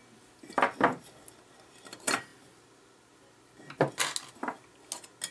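Clinks and knocks of a guitar pedal's metal enclosure, its circuit boards and a screwdriver being handled on a wooden workbench as the pedal is taken apart. It comes as a series of separate sharp clatters, loudest about a second in and again around four seconds in.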